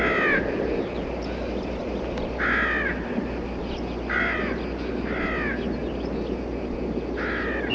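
Six short, harsh bird calls, each falling slightly in pitch, spaced one to two seconds apart over a steady low hiss of outdoor ambience from a film soundtrack.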